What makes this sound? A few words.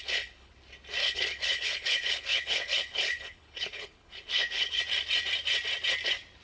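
hand saw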